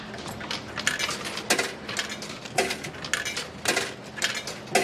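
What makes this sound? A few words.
clinking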